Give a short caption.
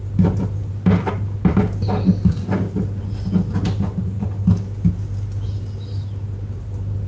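Irregular light taps and clicks of a spoon as melted chocolate is drizzled over a meringue roll.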